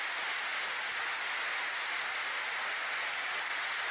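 Large crowd applauding steadily, a dense continuous clapping of many hands in an ovation.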